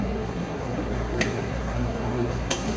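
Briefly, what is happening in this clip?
Metal spoon scraping and clinking against a small stainless-steel saucepan as couscous is spooned out onto a plate: a handful of sharp clinks over a steady low hum.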